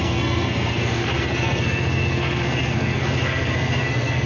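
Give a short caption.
Metra diesel-hauled commuter train passing at a grade crossing: a continuous low engine hum and the rumble of bi-level passenger cars rolling over the rails, with a steady high ringing tone.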